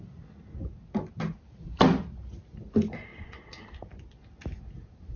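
Several light knocks and taps from a plastic tray and tools being handled and set down on a tabletop, the loudest about two seconds in.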